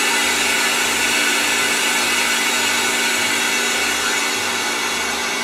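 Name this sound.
freeze dryer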